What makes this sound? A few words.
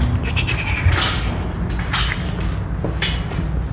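plastic wrapper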